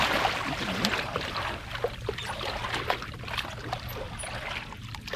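Water lapping against the hull of a small boat at sea, over a steady low rumble, with scattered faint clicks.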